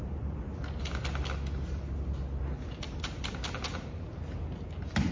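Small plastic clicks and ticks as a stuck battery lead is worked at inside an opened Futaba Attack 4 radio transmitter, over a low steady hum. Then one sharp, louder snap about five seconds in, as the transmitter's power switch breaks.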